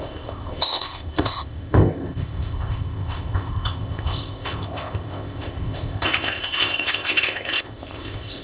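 A few sharp clinks of ice and a spoon against a ceramic mug, then oat milk poured from a carton into the mug over ice, the pouring loudest near the end.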